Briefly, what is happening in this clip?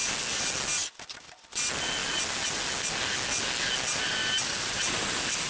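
Skew chisel cutting a spinning, partly green log on a wood lathe: a loud, steady hiss of shavings peeling off the wood.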